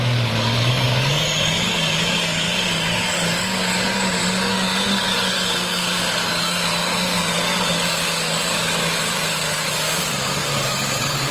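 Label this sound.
tractor engine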